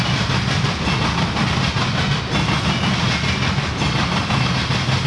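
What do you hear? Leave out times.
Loaded coal hopper cars of a freight train rolling past, their steel wheels on the rails making a steady running noise with faint repeated clicks.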